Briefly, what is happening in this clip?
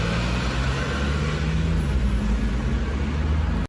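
Sports car engine accelerating in city traffic.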